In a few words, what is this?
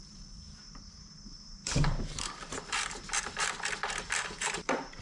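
ratchet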